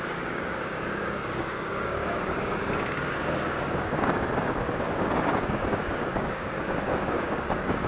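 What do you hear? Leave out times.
Motorcycle riding along a street: engine running under road and wind noise at the rider's microphone.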